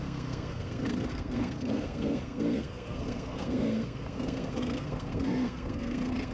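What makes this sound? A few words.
motorcycle engine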